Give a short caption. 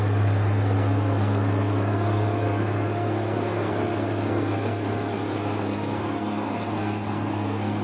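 Farm tractor's diesel engine running steadily under load, hauling a log-laden trailer through deep mud, with an even low hum that holds its pitch.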